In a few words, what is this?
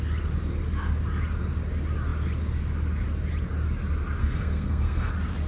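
cat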